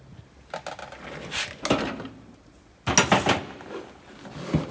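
Irregular scraping and crumbling as thick body filler is picked off a dented motorcycle fuel tank, in two main bursts with a short pause between.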